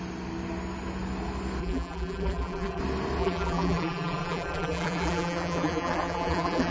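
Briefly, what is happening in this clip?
ČD class 842 diesel railcar pulling away with two coaches: its diesel engine works hard as the train gathers speed.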